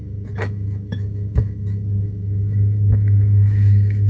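Light knocks and clinks against a glass mixing bowl as cookie dough is scooped out by hand, four short knocks in all, over a steady low hum.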